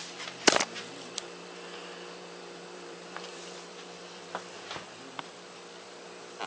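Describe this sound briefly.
A steady low mechanical hum with scattered sharp clicks and knocks.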